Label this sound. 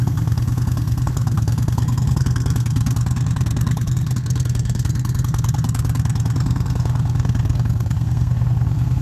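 motorcycle engine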